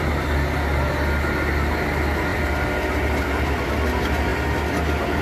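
A heavy vehicle engine running steadily: a continuous low drone with a steady hum that does not change.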